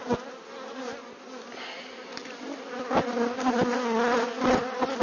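Honeybees buzzing close up on a frame from an open hive: a steady hum that grows louder about two and a half seconds in, broken by a few sharp knocks.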